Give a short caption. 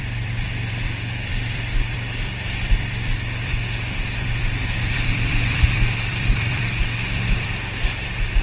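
Wake boat's engine running with a steady low drone, over the rushing, churning water of its wake around a surfboard.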